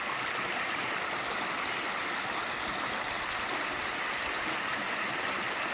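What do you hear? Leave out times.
Mountain stream spilling down a small tiered slab waterfall over rock into a pool: a steady, even rush of running water.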